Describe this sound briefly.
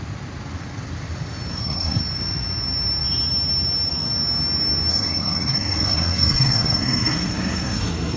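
A passenger train hauled by a CC 201 diesel-electric locomotive runs slowly alongside the platform with a steady rumble.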